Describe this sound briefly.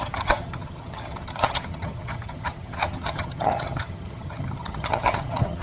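3x3 puzzle cube being turned quickly during a speedsolve: a rapid, irregular run of plastic clicks as the layers snap round.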